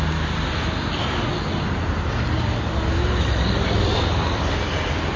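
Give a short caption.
Road traffic.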